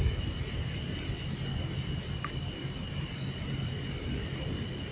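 A steady, high-pitched chorus of crickets trilling without a break.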